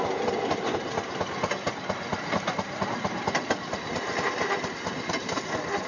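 Fairmont railroad speeder underway: its engine running while the car rattles along the track with a rapid, uneven run of clicks.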